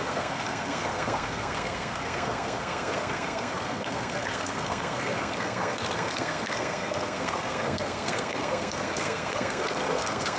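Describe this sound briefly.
Shallow mountain brook babbling and trickling over stones, a steady rush of water.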